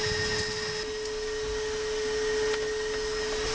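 Vacuum running steadily: a constant whine over the rush of air drawn through its corrugated hose.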